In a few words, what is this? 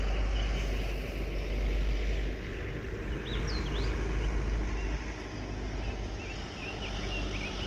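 birds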